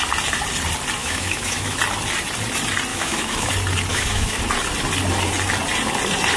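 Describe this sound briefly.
Ground-level plaza fountain jets spouting and splashing back onto wet paving stones: a steady hiss of falling water with a fine patter of drops.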